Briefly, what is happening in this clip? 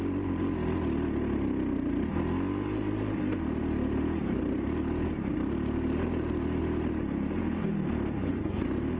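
Kawasaki KLR650 single-cylinder four-stroke engine of a tube-frame buggy, heard on board while driving on a dirt track, its pitch rising and falling as the throttle is opened and eased off.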